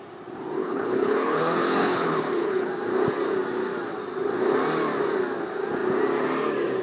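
Subaru EJ25 2.5-litre flat-four petrol engine revved up and let fall back three times, the pitch rising and dropping with each blip.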